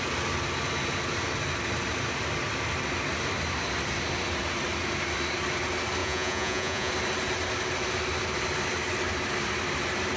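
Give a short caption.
AB coextrusion LDPE blown film line running: a steady mechanical hum from its extruder drives and cooling-air blower, with a steady mid-pitched tone and faint high whines over it.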